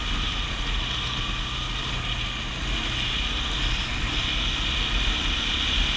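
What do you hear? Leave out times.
Kawasaki KFX400 ATV's single-cylinder four-stroke engine running steadily under way, tyres rolling over a dirt and gravel track.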